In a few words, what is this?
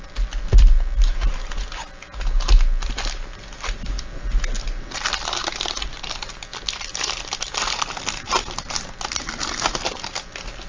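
card pack wrapper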